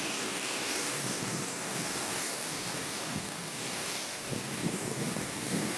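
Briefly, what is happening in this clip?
Sea water rushing and churning alongside a large ship's hull.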